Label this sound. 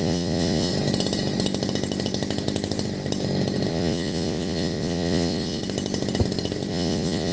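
brush cutter engine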